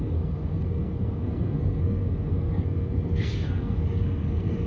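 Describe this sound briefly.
Airliner cabin noise during the landing: a steady low rumble of engines and airflow.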